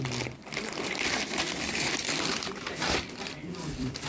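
Crinkling and rustling as a folded parrot-green suit is handled and unfolded onto a wooden table, in irregular bursts.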